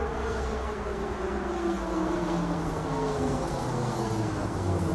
Tallinn, Kopli, Marati, trolly bus
trolly bus arrives and departs at marati station.